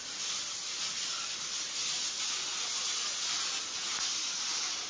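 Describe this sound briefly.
Water spraying from the nozzles of a CC-695 tunnel car wash onto a car.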